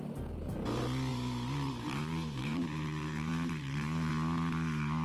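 Enduro dirt bike engine running close by, its revs rising and dipping several times under throttle, then holding a steadier note near the end.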